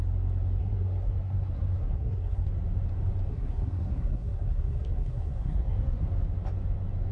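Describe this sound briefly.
Car driving slowly on an unpaved dirt road, heard from inside the cabin: a steady low rumble of engine and tyres.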